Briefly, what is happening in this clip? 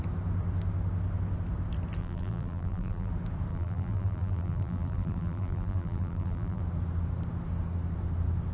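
A steady low mechanical hum with a few faint ticks over it.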